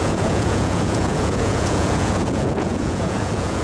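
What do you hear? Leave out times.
Steady low engine hum of a boat running, mixed with wind buffeting the microphone and water wash.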